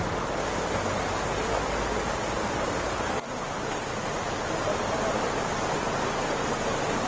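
Steady rushing of water, an even roar with a brief drop just before three and a half seconds in.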